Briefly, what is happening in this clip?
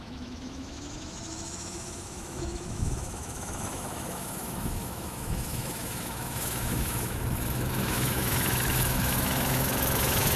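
The spinning rotor of a wind-powered car whirring as the car is pushed off and rolls on tarmac, mixed with gusty wind noise.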